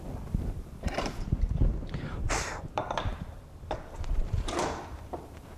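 Metal F-clamps and pine boards being handled on a workbench: several short scrapes, knocks and rattles over a steady low rumble.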